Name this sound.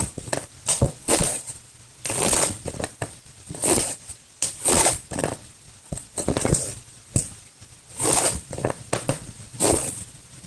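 thread through fabric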